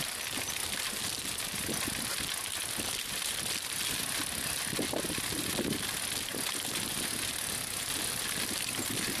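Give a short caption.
Mountain bike riding over a rough dirt track: a steady rush of tyre noise on the dirt and gravel, with constant rattling and knocking from the bike and its handlebar camera mount over the bumps.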